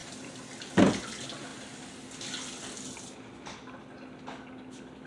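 Lemonade running out of a tilted plastic jug for about three seconds, then stopping. A sharp thump comes about a second in, and a short knock near the end.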